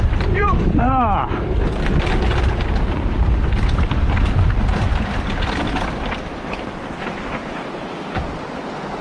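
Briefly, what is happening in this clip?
Mountain bike descending a dirt forest trail: wind buffeting the camera microphone and tyres rolling over dirt.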